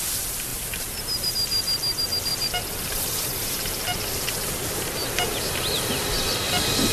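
Underwater ambience picked up by an action camera in its waterproof housing: a steady muffled hiss with scattered small clicks. About a second in comes a quick run of short high pips, and a few more faint pips and chirps follow.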